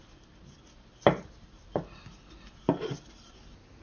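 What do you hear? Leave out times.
Bread dough being pressed and rolled with a wooden rolling pin on a hard work surface: about six sharp knocks and taps, spaced irregularly.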